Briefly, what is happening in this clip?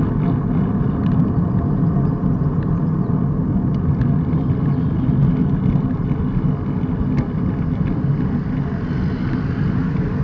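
Steady low rumble of wind buffeting the microphone of a handlebar-mounted camera, with tyre and road noise from a road bicycle riding at speed on tarmac.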